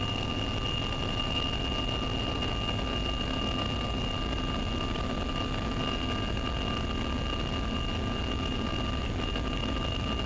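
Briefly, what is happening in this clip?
Canadair CRJ700's twin rear-mounted GE CF34 turbofan engines at takeoff power, heard inside the cabin: a loud, steady rumble with a steady high fan whine over it, through the takeoff roll and lift-off.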